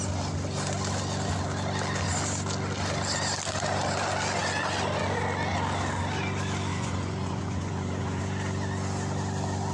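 MN78 RC crawler, a 1/12-scale Jeep Cherokee XJ with metal driveshafts and drivetrain, driving through sand and gravel. It gets louder as it passes close, about three and a half seconds in, over a steady low hum.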